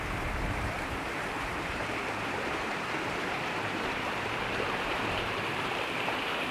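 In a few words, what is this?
running water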